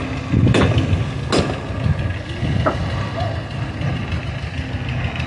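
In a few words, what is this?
rumble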